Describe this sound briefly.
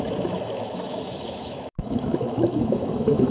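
Muffled underwater water noise picked up by a diver's camera, a steady low rushing with no clear pattern. It is broken by a few brief total dropouts where clips are cut together.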